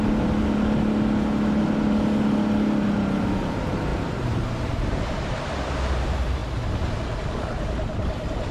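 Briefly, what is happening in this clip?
Boat motor running at a steady speed with water rushing along the hull.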